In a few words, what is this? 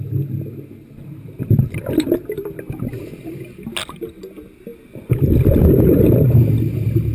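water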